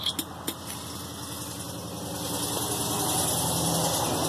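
A motor vehicle's engine running with a low, steady hum that grows gradually louder over the few seconds. Two small sharp clicks come in the first second.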